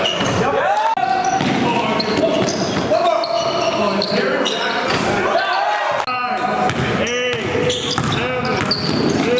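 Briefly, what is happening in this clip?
Basketball dribbled and bouncing on a gym floor during play, with many short thuds, under players' voices calling out across the hall.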